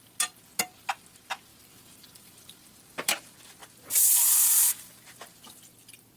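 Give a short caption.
Metal spoon clinking and scraping against a cast-iron skillet while beef is stirred, in a string of sharp clinks.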